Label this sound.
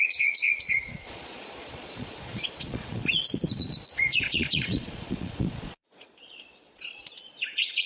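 birds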